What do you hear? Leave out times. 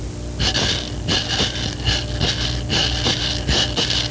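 Heavy breathing.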